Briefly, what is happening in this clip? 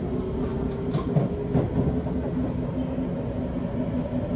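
C151 train pulling away and gathering speed, with the motor whine rising slowly in pitch over a steady rumble of wheels on rail. The car is driven by Mitsubishi Electric GTO chopper traction equipment. A few short knocks come from the wheels passing over rail joints or points.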